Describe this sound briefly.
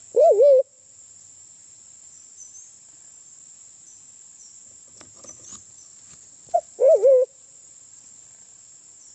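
Sulawesi black pigeon (Turacoena manadensis) calling.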